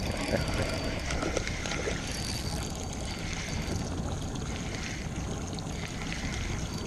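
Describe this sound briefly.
Water lapping and trickling against a small aluminium boat's hull, over a steady low rumble.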